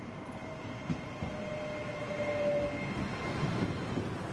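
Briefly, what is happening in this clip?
Trenitalia Pop electric multiple unit pulling into a station platform, its running noise growing louder as it comes alongside.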